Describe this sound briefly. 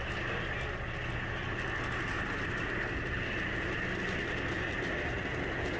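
A windy rainstorm heard from behind a vehicle's or camper's window: a steady rushing with a low hum underneath.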